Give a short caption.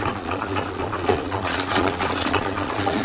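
Meat grinder running with a steady motor hum, crunching and crackling as it grinds Oreo cookies through its plate into crumbs.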